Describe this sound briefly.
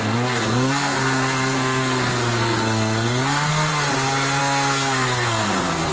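Echo CS-590 Timberwolf two-stroke chainsaw running, idling with brief blips.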